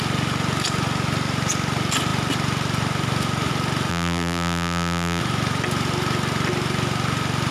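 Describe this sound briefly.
Small petrol engine driving a suction dredge pump, running steadily at a constant speed.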